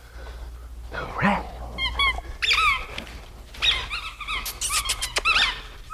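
A dog giving short, high-pitched whines and squeaks in a few quick runs while playing with a ball, with a few sharp clicks about five seconds in.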